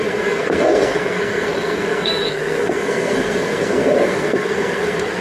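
Wooden spoon stirring thick tomato sauce in a pot, with a few light knocks against the pot, over a steady background hum. A brief high-pitched beep about two seconds in.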